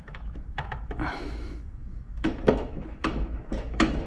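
Hand tools and engine parts knocking and clicking against the stripped crankcase of an air-cooled single-cylinder diesel. A few faint clicks come in the first second or so, then louder, irregular knocks about every half second in the second half.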